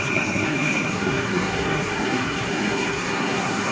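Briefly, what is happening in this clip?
Electric multiple-unit passenger train approaching and running in alongside the platform.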